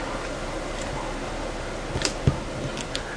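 A few light, sharp clicks and taps of hands handling a small LCD panel, most of them in the second half, over faint room hiss.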